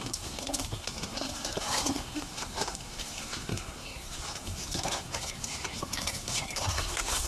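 Scattered light clicks and knocks of a BMW 5 Series' manual gear lever being moved about by hand.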